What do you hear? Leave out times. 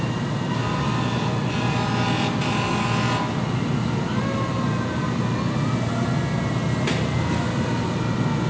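Fire trucks' diesel engines running on scene with a steady loud low rumble.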